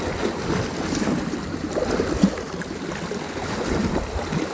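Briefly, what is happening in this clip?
Wind buffeting the microphone over sea water washing against rocks, a steady rushing noise with a few brief knocks.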